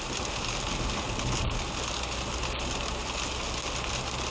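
Rain hitting the windshield and tyres on a wet road while a car drives, heard from inside the cabin with a steady low road rumble. There is a single low thump about one and a half seconds in.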